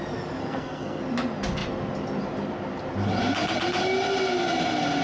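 Steady hum of an Asclepion MCL30 Dermablate fractional laser unit, with a few clicks. About three seconds in, as the handpiece is pressed to the skin, a louder hiss with rapid ticking starts: the laser firing its treatment pulses.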